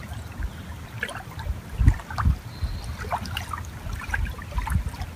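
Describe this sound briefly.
Small ripples lapping gently at a sandy lake shore, with many faint little splashes and trickles.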